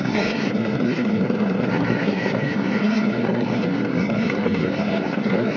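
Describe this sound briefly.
Loud, steady drone of a running machine, with a strong low hum and occasional light knocks over it.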